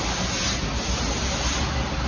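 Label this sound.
spray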